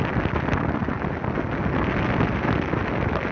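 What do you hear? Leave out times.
Wind buffeting the microphone of a moving vehicle, a loud, rumbling rush of noise with road noise underneath.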